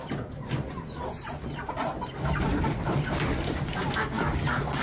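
Chickens clucking, amid scattered sharp clicks and knocks.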